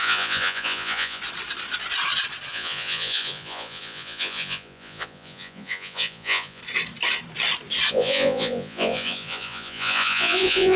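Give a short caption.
Rapid rubbing and scraping strokes against a child's bicycle frame as it is worked over before repainting.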